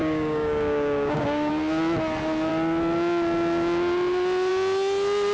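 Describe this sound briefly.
Onboard sound of an F1000 formula car's 1000 cc motorcycle engine at racing speed, heard loud and close.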